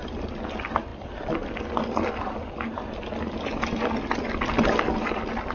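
Mountain bike rolling along a packed-dirt trail strewn with dry leaves: steady tyre crunch with dense, irregular clicks and rattles from the bike, picked up by a camera mounted on the handlebars.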